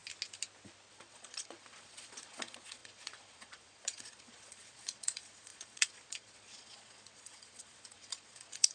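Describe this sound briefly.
Plastic Dyson DC62 vacuum parts handled and set down on a table: scattered irregular clicks and knocks, with cloth rubbing as the parts are wiped dry.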